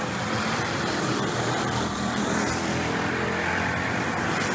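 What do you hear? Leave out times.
Bomber-class stock cars racing around an oval track, their engines running hard, with the engine notes rising and falling as the pack laps. Voices are mixed in.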